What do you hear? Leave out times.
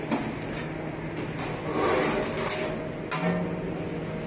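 Large round metal trays clanking and knocking as they are handled, with several sharp clatters over general kitchen noise.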